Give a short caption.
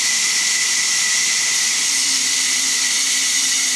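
Vertical band sawmill running steadily, a constant high whine over a hiss of blade noise, as a wooden plank is pushed through the blade by hand.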